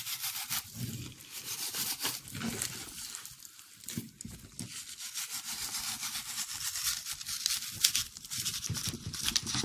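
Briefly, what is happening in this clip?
Fillet knife slicing through raw trout and scraping along a plastic cutting board: faint, uneven rasping strokes with small clicks.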